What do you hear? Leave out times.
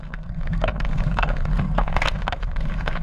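Steady low rumble of wind and road on the microphone of a camera riding along on a moving road bike, with frequent sharp clicks and knocks throughout.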